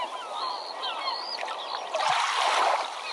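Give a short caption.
A large flock of birds calling all at once, many overlapping short chirping and honking calls.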